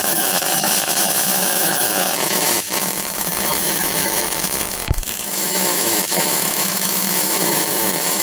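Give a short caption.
Miller wire-feed welder's arc crackling and sizzling steadily as a bead is laid on a steel skid plate.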